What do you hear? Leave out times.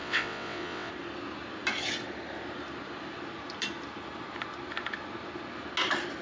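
A spoon scraping and clinking against the inside of a stainless steel pressure cooker pot as thick tomato-chilli sauce is spread over sardines.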